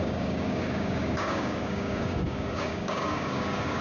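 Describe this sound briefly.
Double action scrap press humming steadily as its motor runs, with loud metallic clanks at irregular intervals as sheet-metal strips are handled and loaded into the press chamber.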